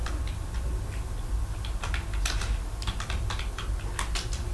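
Computer keyboard being typed on: irregular runs of key clicks as a sentence is entered.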